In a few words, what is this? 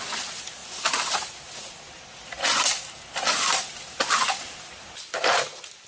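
knocking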